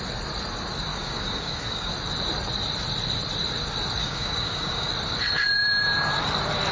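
Crickets chirping in a faint, steady, high trill. About five seconds in, a brief clear tone rings over them for about a second.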